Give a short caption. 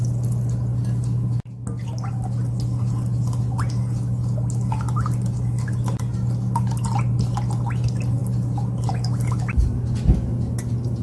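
Kitchen preparation over a steady low hum: a few clinks and knocks of chicken pieces and a perforated steel strainer against a stainless-steel pot.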